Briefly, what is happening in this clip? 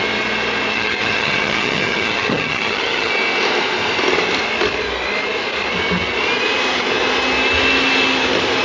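Electric hand mixer running, its beaters working eggs into a thick cooked churro dough in a heavy pot.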